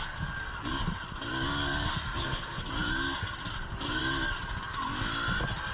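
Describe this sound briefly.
1983 Yamaha IT 250's two-stroke single-cylinder engine being ridden hard.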